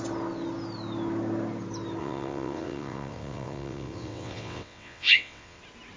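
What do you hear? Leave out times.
Small birds chirping with short, high calls over a steady low hum.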